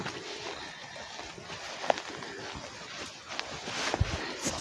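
Footsteps through rough grass with rustling and small knocks from the handheld phone, fairly quiet and irregular; a sharp click right at the start.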